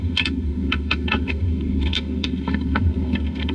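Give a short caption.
Metal tools clicking, tapping and scraping against a snail-type car horn and its mounting bracket as the horn is fastened back in place, over a steady low hum.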